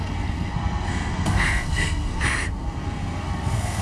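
Steady low rumble of background ambience, with a few short breathy sounds, like sobbing breaths, about halfway through.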